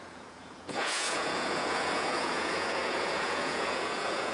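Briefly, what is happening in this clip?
A cutting torch's flame hissing steadily while heating a rust-seized stud in a small engine block to break it loose.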